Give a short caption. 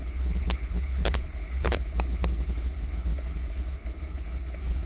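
Wind rumbling and buffeting on the microphone of a camera mounted on a racing bicycle at speed.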